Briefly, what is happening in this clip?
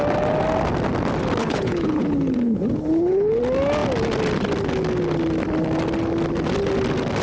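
Honda Civic Si engine running under load, its pitch rising and falling with throttle and gear changes.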